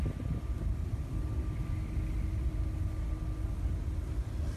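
Steady low rumble of a Mercedes-Benz OH 1626 NG coach under way, heard from inside the passenger cabin: engine and road noise, with a faint steady hum coming in about a second in.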